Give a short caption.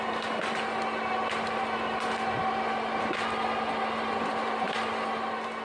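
Electric winch on a Jeep Gladiator's front bumper running steadily as it drags a fallen log off the trail: a constant motor hum with a few sharp clicks.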